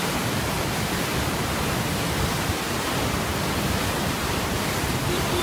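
Floodwater rushing and churning through open dam spillway gates, a steady loud rush of water that cuts off suddenly near the end.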